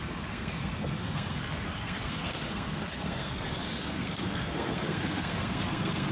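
Outdoor ambience: faint high chirping and light clicks over a low hum that grows louder over the last two seconds.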